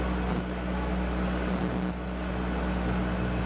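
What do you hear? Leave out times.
Steady, unchanging hum with a hiss over it. No speech and no distinct events.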